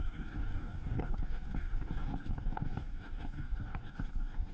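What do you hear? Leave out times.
Mountain bike ridden fast down a dirt trail: a continuous rumble of tyres on dirt with dense, irregular rattling and clatter of the bike over bumps.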